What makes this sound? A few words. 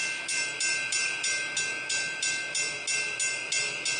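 crossing bell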